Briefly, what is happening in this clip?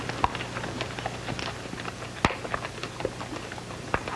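Steady crackling hiss, like rain.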